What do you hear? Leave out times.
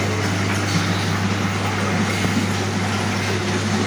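Steady low hum with a continuous wash of water and air noise from aquarium pumps and aeration.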